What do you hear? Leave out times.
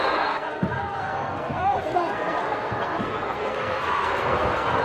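Live gym sound from a basketball game: crowd voices, sneakers squeaking on the hardwood and the ball bouncing.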